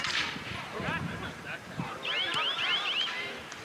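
Field hockey sticks cracking against the ball in play, a sharp clack just after the start and another about two and a half seconds in, amid high-pitched shouting and calling from players and spectators.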